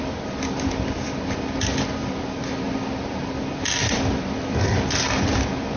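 Knife cutting food on a plate: a few sharp scrapes and taps, the loudest about three and a half seconds in, followed by several smaller ones.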